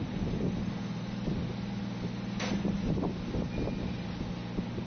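Electric pottery wheel motor running with a steady low hum, with scattered irregular soft knocks and one brief sharp hiss-like noise a little under halfway through.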